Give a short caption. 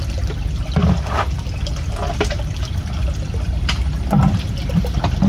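Black plastic lids being fitted and pressed down onto blue plastic drums of liquid, with several knocks.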